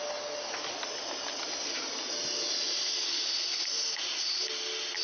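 Hissing from a BMW N55 engine's crankcase breather at the valve cover after the engine is switched off, vacuum trapped in the crankcase bleeding off. It grows louder about halfway through, with a few light clicks near the end. The hiss is the sign of a failed breather valve diaphragm that pulls too much crankcase vacuum; the mechanic says the engine needs a new valve cover.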